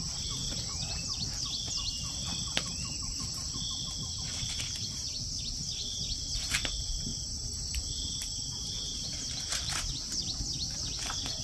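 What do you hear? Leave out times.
Steady, high-pitched chorus of crickets or cicadas.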